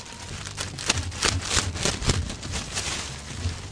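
Clear plastic packaging bag crinkling and rustling as it is handled and pulled open, in a dense run of quick crackles that is busiest in the middle.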